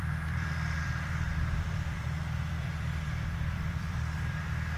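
Steady drone of tractor diesel engines working a trailed forage harvester on grass silage, with a faint steady high whine over it.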